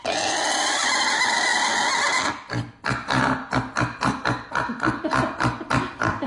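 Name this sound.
piglet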